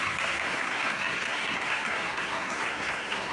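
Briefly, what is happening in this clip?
Audience applauding: dense clapping that slowly dies down.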